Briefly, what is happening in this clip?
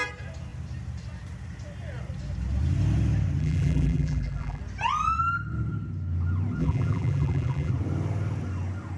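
Idling vehicle engines, with a police siren giving short whoops.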